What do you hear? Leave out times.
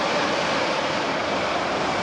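BR Class 45 'Peak' diesel locomotive's Sulzer engine running as it hauls a train past at low speed, with a steady noisy rumble throughout.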